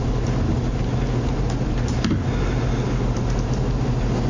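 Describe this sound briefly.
Steady low hum with an even hiss, with a few faint clicks and taps over it.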